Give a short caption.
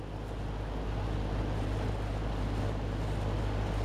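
Windsor box fan running, a steady rush of air with a low motor hum.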